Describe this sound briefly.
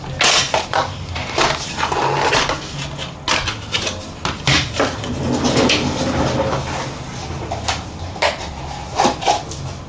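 Handling noise from opening a small cardboard box of cased trading cards: scattered clicks, taps and knocks.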